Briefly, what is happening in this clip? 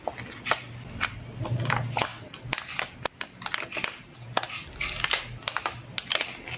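Close-up crackling and clicking of clear plastic sticker sheets being peeled and pressed onto a paper journal page with metal tweezers: many sharp, irregular ticks and taps with soft handling thuds underneath.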